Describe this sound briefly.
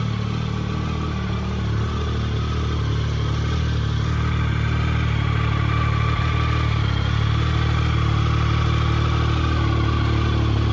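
Triumph Tiger 1050 Sport's 1050 cc inline three-cylinder engine being started.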